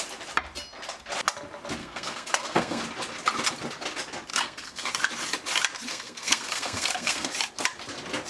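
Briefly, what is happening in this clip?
Garlic cloves being sliced in a hand-operated plastic garlic slicer: rapid, irregular clicking and scraping strokes of the blade.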